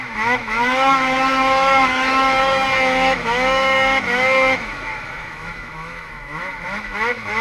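Ski-Doo snowmobile engine revving hard with small dips in pitch, then easing off about five seconds in to lower revs that rise and fall with the throttle.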